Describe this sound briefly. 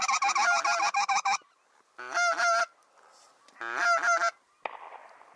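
Goose honking.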